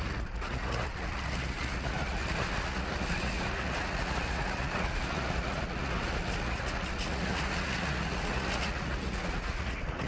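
Loud, steady rush of airflow buffeting the microphone of a camera mounted on a gliding RC sailplane in flight, heaviest in the low rumble, with no motor running.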